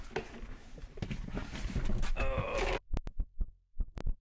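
Rustling and knocks of someone climbing into a car's driver's seat, the camera handled close to the door and seat, ending in a run of sharp clicks in the last second and a half.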